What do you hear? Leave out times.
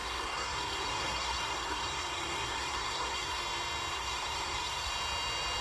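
Electric air pump running steadily with a constant whine, inflating the thwart (cross tube) of an inflatable kayak until it is full.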